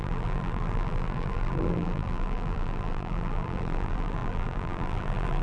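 Porsche 911 (996) flat-six engine breathing through aftermarket Fister D mufflers, running at a steady highway cruise, heard from inside the cabin with a steady low exhaust tone over road noise.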